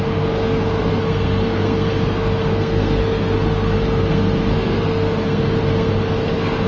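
Steady background hiss with a constant hum, without change: the recording's room tone.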